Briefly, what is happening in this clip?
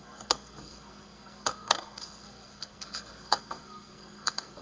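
Scattered light clicks and taps, about a dozen at irregular intervals, from craft supplies being handled on a tabletop, over a faint steady hum.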